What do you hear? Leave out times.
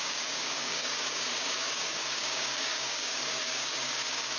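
Steady cabin noise of an Aerotrek A240 light sport aircraft in cruise: engine and propeller drone with a low hum under a loud rush of wind.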